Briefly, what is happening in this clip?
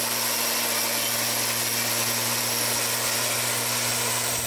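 Small two-stroke engine of a backpack power sprayer running steadily at high speed while spraying disinfectant.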